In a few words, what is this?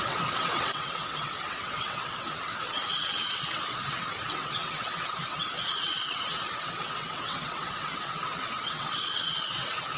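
animal call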